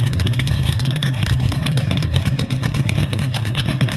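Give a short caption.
A Chevy II Nova drag car's engine running loud and steady at a lumpy idle as it rolls to the line.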